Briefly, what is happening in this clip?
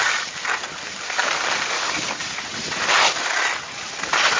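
Skis scraping and hissing over groomed snow on a downhill run.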